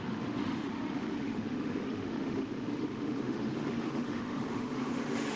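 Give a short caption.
Sprint car V8 engines running at race speed in a main event.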